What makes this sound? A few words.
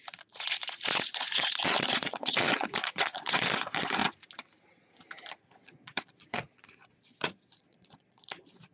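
card pack wrapper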